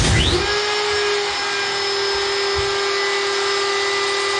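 CNC milling machine spindle whine rising in pitch about half a second in, then holding a steady whine as the end mill cuts through an aluminium tube.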